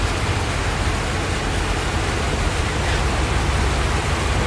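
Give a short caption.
Loud diesel motorboat engine running steadily as the boat moves, a deep low drone under a broad rushing hiss.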